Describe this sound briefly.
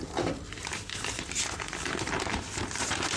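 Paper and cardboard packaging handled with gloved hands: irregular rustling and crinkling.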